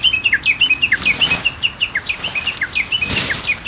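A songbird singing a fast, continuous string of short, varied chirps, several a second, some sliding down in pitch. Twice there is a soft rustle of tarp fabric being shaken out.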